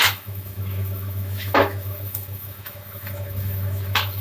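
A few short sharp clicks and taps of small string-trimmer carburetor parts being handled and set down on a wooden workbench: the loudest right at the start, another a little under two seconds in and one near the end, over a faint steady low hum.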